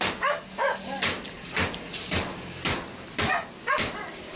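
A dog barking over and over, short sharp barks about two a second.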